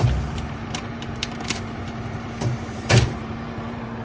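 Several knocks and clunks around an open oven, the loudest about three seconds in, over a steady low hum.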